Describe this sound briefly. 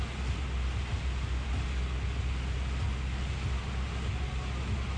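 Inside the cab of a Scania R420 truck at road speed: the diesel engine's steady low drone under an even hiss of rain and tyres on the wet road.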